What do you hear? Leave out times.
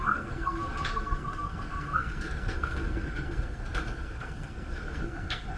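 Pigeons cooing in a loft.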